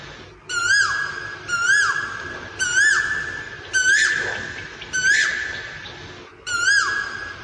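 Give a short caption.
Asian koel calling.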